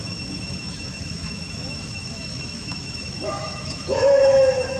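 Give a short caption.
Baby long-tailed macaque crying.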